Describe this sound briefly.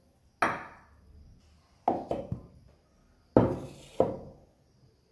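Water poured from a small steel bowl into a steel mixer-grinder jar of coarsely ground rice, with a short splash and several sharp clinks and knocks of steel utensils against the jar.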